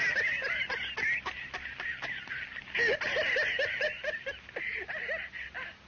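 Laughter in two bouts, each a quick run of repeated 'ha's, stopping about five and a half seconds in and leaving a steady hiss.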